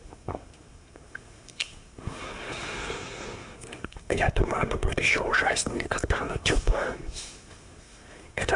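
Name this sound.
whispering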